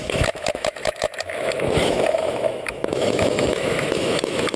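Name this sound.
paintball marker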